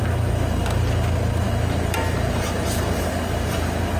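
Steady low rumble under a wok of sauce being cooked, with a few sharp clicks of a steel ladle against the wok about one and two seconds in.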